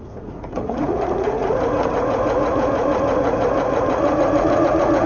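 Electric sewing machine stitching a seam through two fabric squares: it starts about a second in, speeds up with a rising hum, then runs at a steady fast pace and stops near the end.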